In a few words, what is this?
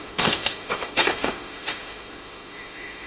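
hoe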